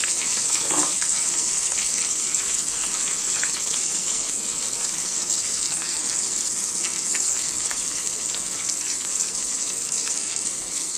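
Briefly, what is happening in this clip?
Batter-coated green chillies (mirchi bajji) deep-frying in hot oil in a kadai: a steady sizzle with many small pops.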